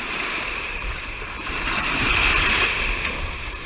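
Shallow surf washing in over sand around wading bare feet, a steady hissing wash that swells a little about two seconds in.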